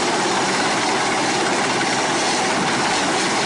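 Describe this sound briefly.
Westland Sea King helicopter hovering close overhead, its rotors and turbines making a steady, loud drone that does not change.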